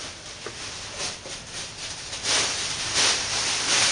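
Thin plastic bag rustling and crinkling as it is pulled off a bicycle frame, in irregular rushes that get louder after about halfway.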